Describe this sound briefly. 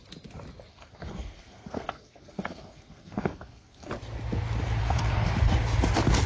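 Footsteps crunching on gravel, with a puppy scampering alongside, heard as a run of small scuffs and clicks and a faint short call now and then.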